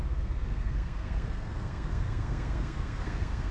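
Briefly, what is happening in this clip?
Street traffic: motor vehicles passing with a steady low engine rumble that swells and eases.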